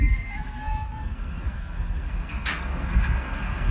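A steady low rumble of a heavy vehicle or engine, with a short hiss nearly three seconds in.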